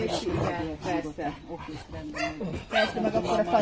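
Puppies yipping and barking as they play, with people's voices mixed in.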